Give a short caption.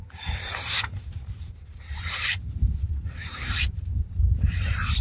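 A sharp steel knife blade, made from an old file, slicing through sheets of printer paper again and again.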